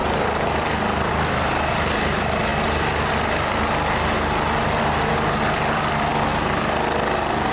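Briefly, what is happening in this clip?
Medical helicopter's turbine engine and rotor running loud and steady as it lifts off from a field and climbs overhead.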